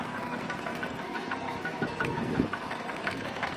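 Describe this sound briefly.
Single-cylinder diesel engine of a two-wheel walking tractor running under load as it pulls a trailer across a ditch, a steady chugging knock whose pitch rises and falls as the throttle changes.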